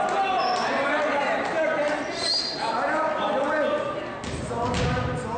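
Players and spectators talking and calling out together in a gymnasium, with a volleyball bouncing on the hardwood floor and a few short high squeaks like sneakers on the court. There are low thuds about four and a half seconds in.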